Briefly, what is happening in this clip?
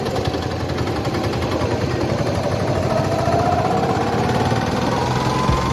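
Road traffic: a vehicle engine running.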